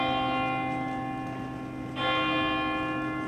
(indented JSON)
{
  "title": "Place des Héros, Arras, France - Atmosphere on Heroes Square, Arras",
  "date": "2020-01-17 11:56:00",
  "description": "People and chimes in Arras, Heroes Square, Binaural, Zoom H3VR",
  "latitude": "50.29",
  "longitude": "2.78",
  "altitude": "78",
  "timezone": "Europe/Paris"
}